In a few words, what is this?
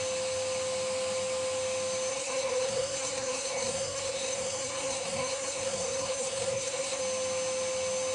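vacuum cleaner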